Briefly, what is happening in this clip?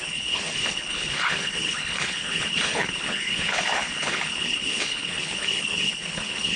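A steady, high-pitched insect drone in the forest.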